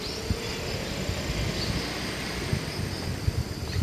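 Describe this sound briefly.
Crickets chirping in a steady, even chorus, the sound of early autumn. A few soft low thumps come through.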